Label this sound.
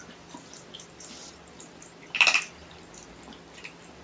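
kitten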